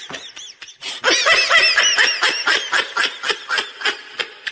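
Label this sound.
laughter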